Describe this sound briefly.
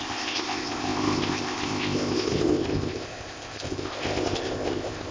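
Rain and running floodwater on a street, with vehicles driving through the water.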